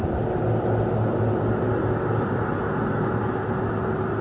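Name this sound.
aircraft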